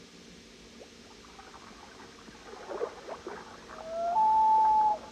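Water splashing and dripping as a moose raises its head out of a pond, with two bursts about three seconds apart. In between comes the loudest sound: a clear, whistle-like call that rises, then steps up to a higher note held for about a second.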